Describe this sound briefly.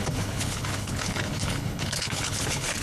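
Soft rustling of clothing and paper with small clicks and taps as a man digs out and handles banknotes.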